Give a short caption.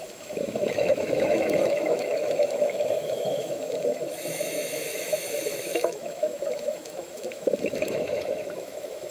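A scuba diver breathing through a regulator underwater: a short hiss on each inhale.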